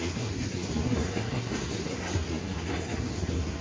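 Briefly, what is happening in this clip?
Covered hopper cars of a freight train rolling past close by.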